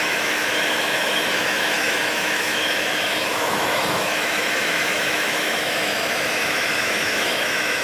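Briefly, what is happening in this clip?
Heat gun blowing steadily, a constant rush of hot air with a steady hum under it, as it heats a polyethylene repair strip and the kayak hull around the scupper hole until the plastic goes clear for welding.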